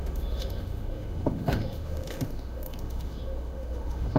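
Wooden spoon stirring a brothy lamb stew in a stainless steel pot: soft wet squelching, with a few light knocks of the spoon against the pot.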